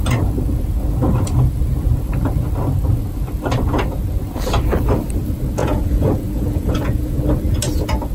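Hoover Axi front-loading washing machine during its load-sensing phase: a low steady motor hum as the drum turns, with irregular clicks and soft knocks about once a second as the wet laundry shifts.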